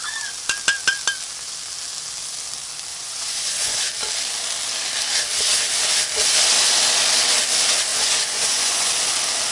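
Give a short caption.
A spoon clinking a few times in a small stainless-steel cup as the liquid seasoning is mixed.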